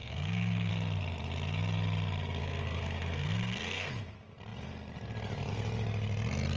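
Higher Education school-bus monster truck's engine revving in repeated rises and falls of pitch, easing off briefly about three and a half seconds in before revving up again.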